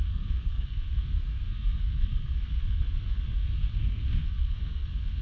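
Continuous roar of Dettifoss waterfall, a steady hiss over a deep rumble, with wind buffeting the microphone.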